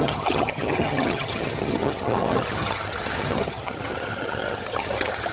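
Small boat on calm water: faint lapping against the hull with scattered light knocks and clicks from the boat and gear, and a little wind on the microphone.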